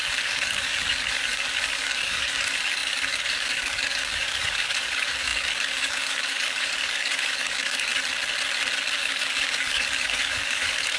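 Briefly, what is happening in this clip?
Homemade mock radial engine driven by a 775 DC motor through gears, running with a steady mechanical whirr and rattle.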